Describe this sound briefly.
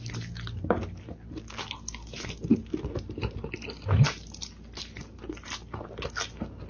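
Close-miked eating: bites into glazed roast chicken with crunching and wet chewing, many sharp irregular crackles and smacks.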